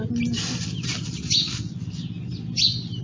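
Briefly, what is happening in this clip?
Small birds chirping over and over in quick, falling chirps, with a few short noisy bursts and a steady low hum beneath.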